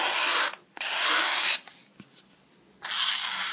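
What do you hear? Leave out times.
Razor blade scraping along the edge of a guitar pickguard to round it off: about fifteen scraping strokes of varying length.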